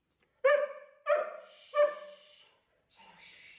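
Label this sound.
dog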